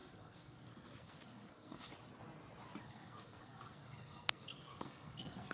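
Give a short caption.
Tennis ball struck by rackets and bouncing on a hard court.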